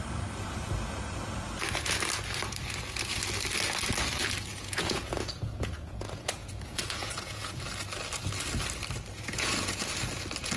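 Something crinkly being handled and crumpled: a string of rustling, crackling sounds that starts about two seconds in and goes on in irregular bursts with brief pauses.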